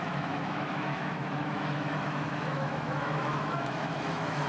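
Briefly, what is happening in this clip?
A pack of stock cars racing around an oval track, their engines blending into a steady, loud drone of many engines under power at once.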